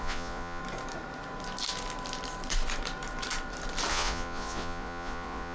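Baseball trading cards and pack wrapper being handled: soft crinkling and the scattered clicks of cards sliding over one another. There are a few louder rustles about one and a half, two and a half and three and a half seconds in.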